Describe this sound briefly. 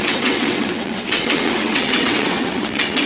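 Diesel-hauled passenger express approaching and passing.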